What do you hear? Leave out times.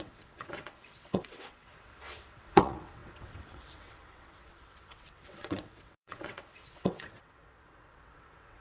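Hand tools being set down on a wooden workbench: about half a dozen separate knocks and clinks.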